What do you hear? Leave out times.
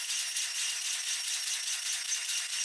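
Hydraulic forging press running: a steady mechanical whine and hiss from its pump.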